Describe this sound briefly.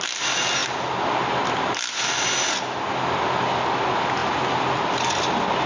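Cordless drill/driver spinning in four short bursts, backing out the bolts that hold the front cover on an engine block.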